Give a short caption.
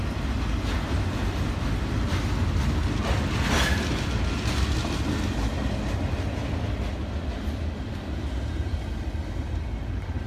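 Double-stack intermodal train of well cars rolling past at steady speed.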